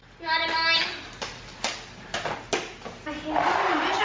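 Children's high voices: a drawn-out wordless call early on, more voices near the end. In between come four sharp clicks, about half a second apart.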